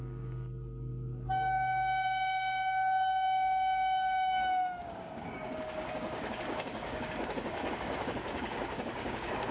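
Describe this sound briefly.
Indian Railways electric locomotive approaching with a steady low hum.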